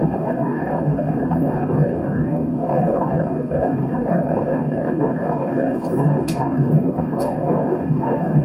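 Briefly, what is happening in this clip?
Steady drone of an airliner's engines and rushing air, heard from inside the passenger cabin in flight.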